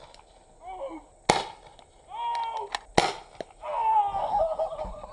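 CO2 paintball gun firing sharp single shots: one right at the start, one about one and a half seconds in, and one about three seconds in. Shouts and yelps come between the shots.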